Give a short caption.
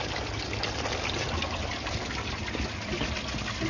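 A 1930 Standard Madera/Savoy elongated toilet with a mid tank flushing: a steady rush of water pouring and swirling into the bowl.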